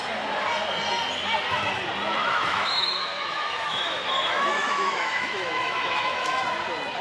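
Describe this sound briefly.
Gymnasium sounds of a volleyball match: many voices of players and spectators chattering and calling out, sneakers squeaking on the court, and the thuds of a volleyball being hit and bounced.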